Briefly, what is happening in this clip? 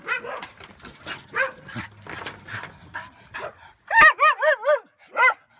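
Dog whining and yipping.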